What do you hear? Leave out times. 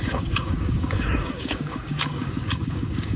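A person chewing and lip-smacking while eating roasted fish with chili: a run of many small, sharp mouth clicks over steady background noise.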